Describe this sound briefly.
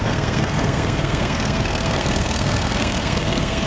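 Helicopter in flight heard from inside the cabin: a steady drone of engine and rotor.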